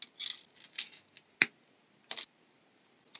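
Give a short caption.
Scattered sharp snips and clicks of side cutters and pliers working thin jewelry wire, about a dozen at irregular intervals.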